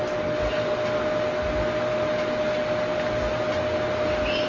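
A steady, loud hiss with a constant mid-pitched hum running through it. A faint click comes right at the start.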